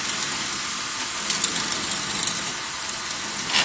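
Light metallic clicks and rattles as the carriage handwheel is turned to loosen it, with one sharper click near the end, over the steady hiss and hum of the switched-on machine.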